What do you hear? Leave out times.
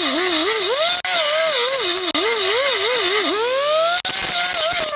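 Grinder cutting into the steel spot welds of a car's rusty sill: a loud whine whose pitch repeatedly sags and recovers as the disc is pressed into the metal, with a harsh grinding noise.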